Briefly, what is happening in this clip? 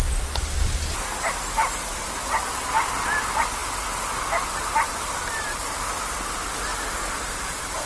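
Outdoor background with many short, distant animal calls scattered through it in loose clusters.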